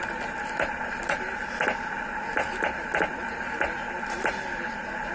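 Rotary mode selector switch on a Kenwood TS-530S transceiver clicking through its detents: about a dozen sharp clicks at uneven intervals, some in quick pairs. Under them is the receiver's steady hiss with faint steady tones.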